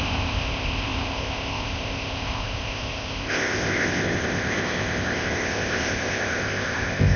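Steady city street ambience of road traffic. The sound changes abruptly about three and a half seconds in to a slightly louder, brighter traffic noise, with a brief louder low rumble near the end.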